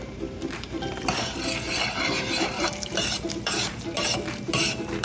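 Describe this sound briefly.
Metal spoon stirring arborio rice in a risotto pan, scraping and clinking against the pan.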